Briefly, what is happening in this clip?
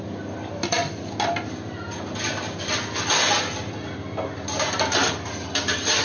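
Kitchenware clattering.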